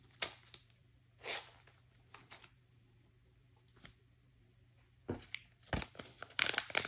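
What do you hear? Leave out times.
Plastic card sleeves and trading cards being handled in short, quiet rustles.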